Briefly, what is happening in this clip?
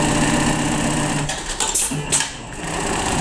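Juki AMS-223C computer-controlled pattern sewing machine stitching a row of bar tacks.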